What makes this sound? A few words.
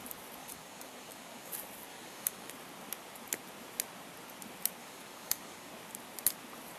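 twigs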